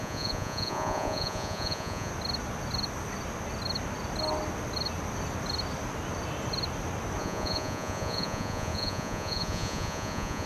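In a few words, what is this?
insects, train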